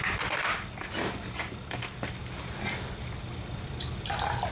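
Plastic jug of SCR concrete cleaner being shaken, its liquid sloshing in a quick rattling burst, followed by a few light clicks and drips as it is handled and tipped over the mixing cup near the end.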